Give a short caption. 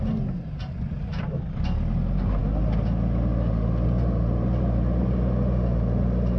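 JCB 3DX backhoe loader's diesel engine running loud and steady, its revs rising and falling several times as the hydraulic buckets are worked. A few sharp knocks of earth and stones break in.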